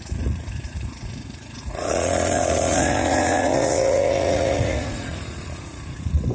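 Small motorized-bicycle engine running at high revs: it comes in suddenly about two seconds in, holds a steady pitch for about three seconds, then fades away.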